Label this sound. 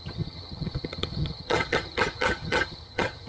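plastic toy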